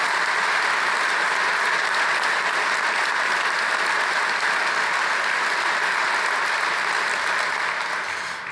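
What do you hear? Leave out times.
Large crowd applauding steadily.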